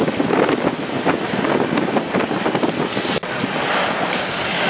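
Wind buffeting the microphone over the wash of the sea aboard a sailboat under way, gusty at first. A brief break in the sound about three and a half seconds in, after which the wind and water noise is steadier.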